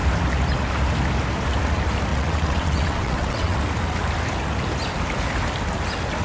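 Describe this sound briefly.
Steady rush of river water flowing below a footbridge.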